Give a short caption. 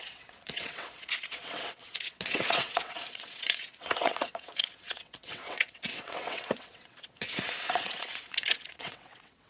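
Coarse potting mix of bark chips and zeolite granules being tipped and stirred in a plastic bowl with a metal garden trowel: irregular bursts of gritty rustling and crunching with small clicks of grains and chips against the plastic.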